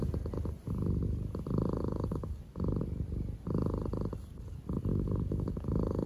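Domestic cat purring steadily, the purr swelling and fading about once a second with each breath in and out.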